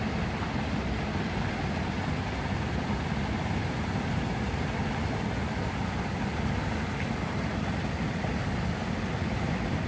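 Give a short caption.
Steady rush of water pouring from pipe outlets and splashing into a fish pond, fed by a pump.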